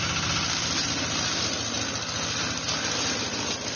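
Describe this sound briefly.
Small engine driving an organic-waste shredder, running steadily while green stalks and leaves are fed into its chopping blades.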